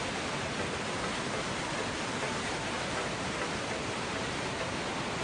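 Mountain waterfall cascading over rocks: a steady, even rush of white water.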